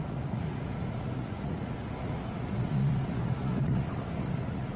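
Steady low mechanical hum, as of a fan or shop machinery, with a single sharp click about four seconds in.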